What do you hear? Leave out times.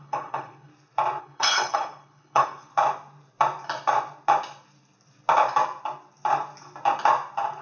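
Two metal forks tossing fettuccine in a glass bowl to coat it in butter and grated Parmigiano-Reggiano.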